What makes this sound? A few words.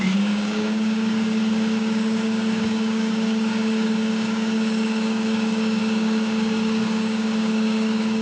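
mixer grinder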